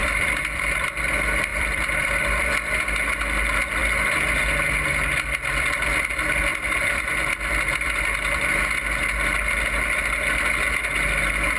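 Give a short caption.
Dirt-track stock car engine running hard at racing speed, heard from inside the cockpit as a loud, steady din.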